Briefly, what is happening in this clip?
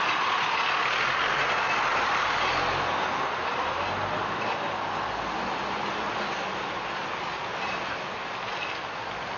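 Full-size trucks and a van driving slowly past one after another, engine and tyre noise swelling as each comes close, with two peaks.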